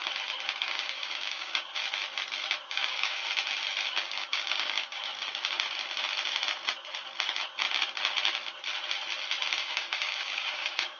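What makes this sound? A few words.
welder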